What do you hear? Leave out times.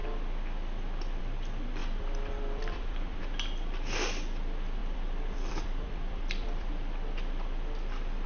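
A person eating spicy cold noodles close to the microphone: wet chewing sounds and scattered light clicks.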